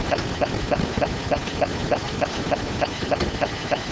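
Steady, evenly spaced ticking, about three ticks a second.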